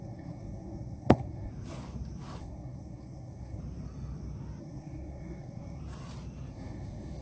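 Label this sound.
knock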